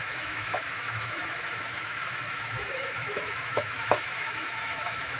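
Banana flower poriyal sizzling faintly and steadily in a non-stick kadai on a low flame, with a few light knocks as grated coconut is tipped in, two close together about three and a half seconds in.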